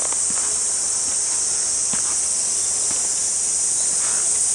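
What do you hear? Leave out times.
A steady, high-pitched chorus of insects in summer forest, with scattered short bird chirps.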